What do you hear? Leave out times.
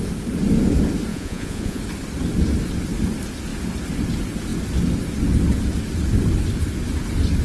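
Long rolling thunder rumbling deeply in repeated swells.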